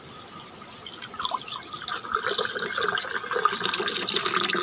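Liquid poured from a plastic bottle in a thin stream from a height, splashing and gurgling into a small vessel. The pouring starts about one and a half seconds in and keeps going.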